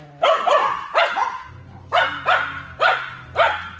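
Dogs barking in a quick run of about seven sharp barks, some in pairs, during a squabble among the dogs.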